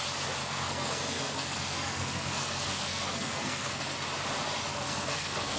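High-pressure water jet hissing steadily as it blasts mud off a Caterpillar 992K wheel loader's tyre and bodywork, over a steady low machine hum.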